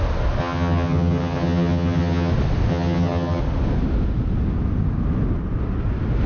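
Steady low rumble of wind buffeting the microphone from the airflow of a paraglider in flight.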